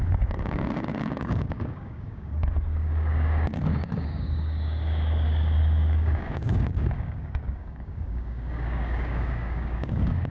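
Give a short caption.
Aerial fireworks shells bursting in a rapid series of bangs over a deep continuous booming rumble.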